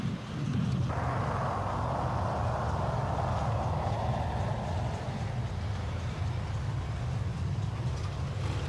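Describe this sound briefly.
A large sedan's engine running steadily with a low rumble.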